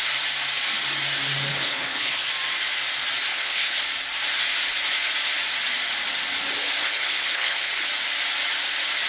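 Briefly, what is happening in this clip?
Angle grinder fitted with a sanding disc, running steadily while a steel sickle blade is held against the spinning disc to sharpen its edge.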